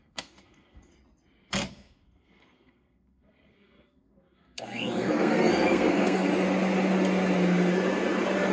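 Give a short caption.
Two sharp clicks.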